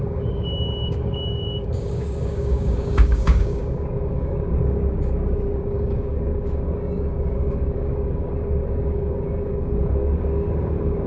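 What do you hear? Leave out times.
Cabin of a Solaris Urbino 18 articulated city bus with its DAF MX11 diesel engine running steadily.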